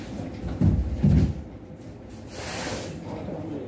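Handling noise: two dull low thumps close together about a second in, then a brief rustle near three seconds.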